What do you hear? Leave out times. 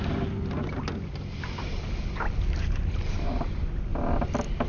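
Northern pike being played at the side of a small aluminium fishing boat.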